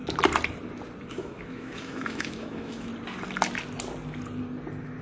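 Rice cooking in a large pot of chicken pulao: soft wet bubbling and squelching, with a few sharp clicks scattered through it.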